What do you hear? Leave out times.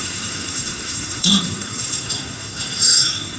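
Corn dosa batter sizzling faintly on a hot dosa pan, with four sharp clinks of utensils against steel vessels as oil is spooned around the dosa.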